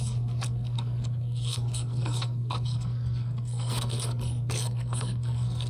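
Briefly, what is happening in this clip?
Scissors cutting printer paper in a string of short, irregular snips as a printed label is trimmed out, over a steady low hum.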